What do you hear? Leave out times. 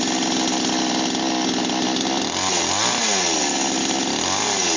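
Gasoline two-stroke chainsaw running. The throttle is blipped over and over, so the engine revs up and falls back many times.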